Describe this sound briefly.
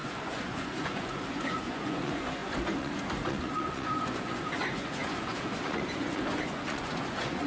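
Narrow-gauge railway carriage running along the track: a steady rumble of wheels on rail with frequent clicks over the rail joints and a few brief high squeals from the wheels.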